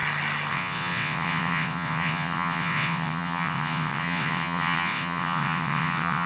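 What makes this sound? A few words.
aircraft engine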